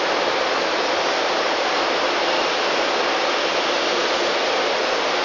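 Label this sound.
machinery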